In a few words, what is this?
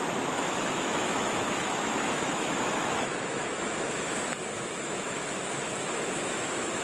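stream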